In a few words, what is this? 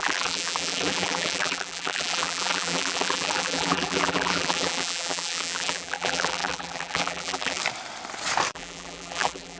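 glass smashing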